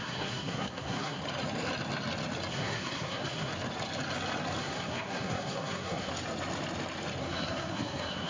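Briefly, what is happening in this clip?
A tractor's diesel engine under load drives a ten-year-old rear-mounted rotavator through dry soil, making a loud, steady churning and clattering.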